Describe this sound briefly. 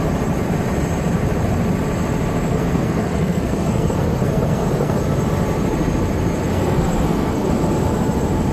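Helicopter engine and rotor noise heard from inside the cabin: a loud steady drone with a thin high whine over it.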